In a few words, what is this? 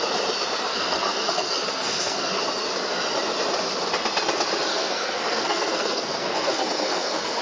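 passenger train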